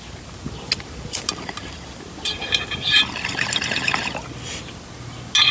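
Water bubbling faintly in a glass beaker bong as a hit is drawn through it, with a couple of sharp lighter clicks about half a second in and a short sharper burst near the end.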